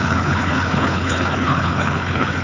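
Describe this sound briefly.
Farm tractor's diesel engine running steadily while it pulls a self-loading forage wagon over cut grass.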